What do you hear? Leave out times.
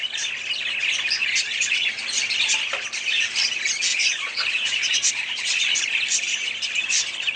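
A colony of budgerigars chattering continuously, many birds at once: a dense, unbroken mix of warbling chirps and squawks.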